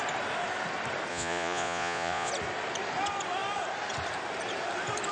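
Basketball game on a hardwood court: a ball dribbling over steady arena crowd noise. Short sneaker squeaks come in from about halfway through.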